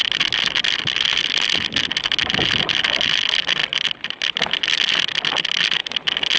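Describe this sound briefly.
Mountain bike riding fast over a rough dirt trail, the bike and its mounted camera rattling and knocking continuously over the bumps, over a steady high hiss.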